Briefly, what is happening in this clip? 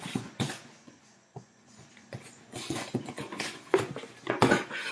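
Cardboard shipping boxes being handled and opened by hand: an irregular run of scrapes, rips and knocks of cardboard.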